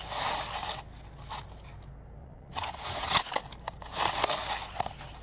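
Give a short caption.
Crunching of frozen snow with scraping, knocking and rubbing close to the microphone, coming in irregular bouts with short gaps, as a rollator is handled and tips over in the snow.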